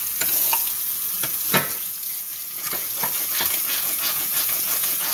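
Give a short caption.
Kitchen tap water running into a sink while a cleaning rod is scrubbed back and forth through a black-powder pistol barrel, giving scraping clicks over the hiss of the water.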